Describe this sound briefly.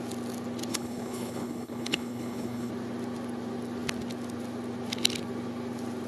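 Steady electrical hum with a broad rushing noise, like a running kitchen appliance, with scattered small crackles and clicks as a toasted waffle is broken apart by hand, played in reverse.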